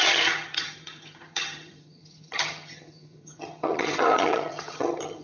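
Steel ladle stirring mango juice with ice cubes in a stainless-steel pot, clinking against the pot a few times, loudest near two-thirds through.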